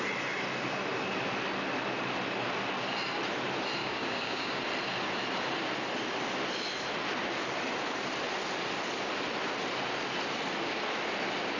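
New York City Subway train running past the platform in an underground station: a loud, steady rumble of steel wheels on rail, with a faint high squeal from the wheels in the middle part.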